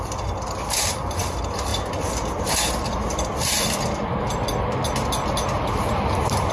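Hand digging and scraping in forest dirt while a wire cage trap is bedded in: four short knocks and scrapes, the loudest about three and a half seconds in, over steady low wind rumble that grows toward the end.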